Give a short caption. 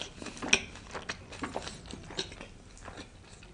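Close-miked chewing of a mouthful of white (chitta) butter chicken.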